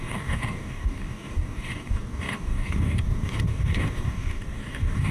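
Specialized mountain bike rolling over a dirt trail: a low tyre rumble with scattered knocks and rattles from the bike, and wind on the microphone.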